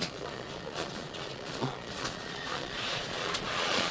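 Fabric cover rustling and rubbing as an upholstered flat-pack sofa panel is handled and jiggled into its cover, with a few light taps. The rustling grows louder about three seconds in.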